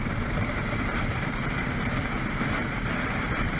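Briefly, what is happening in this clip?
Motorbike engine idling while stopped, with a steady hum of city traffic around it.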